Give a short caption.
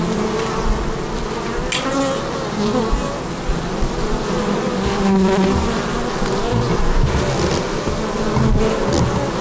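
Honeybees buzzing at a hive entrance: many overlapping wingbeat hums that swell and fade as foragers fly in close and land, with a few sharp knocks.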